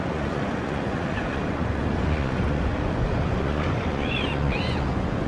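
Steady outdoor background rumble of city noise with wind on the microphone. A few short, high bird calls come near the end.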